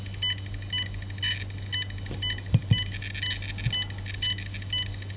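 Cornet ED88 electrosmog meter's audio indicator beeping: short pitched pips, about two to four a second. It is sounding off at the RF from a phone transmitting data in 4G LTE mode, which the meter reads as very high levels.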